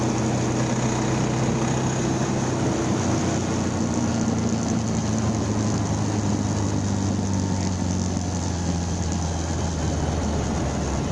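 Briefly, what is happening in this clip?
Bajaj Pulsar 220F's single-cylinder engine running steadily under way.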